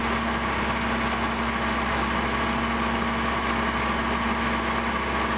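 Heavy diesel engine idling steadily at an even, unchanging pitch.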